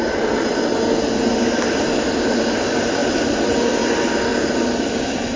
Soundscapes > Urban
Passing Tram 4
A sound of a tram passing by. The sound was recorded from Tampere, next to the tracks on the street. The sound was sampled using a phone, Redmi Note 10 Pro. It has been recorded for a course project about sound classification.
city, field-recording, outside, street, traffic, tram, trolley, urban